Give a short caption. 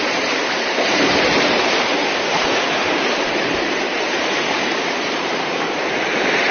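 Calm sea lapping and washing over a rocky shoreline of layered red stone. A steady wash of small waves with slight swells.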